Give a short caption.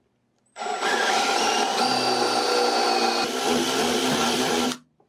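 Power drill boring a hole into a wooden board with a twist bit.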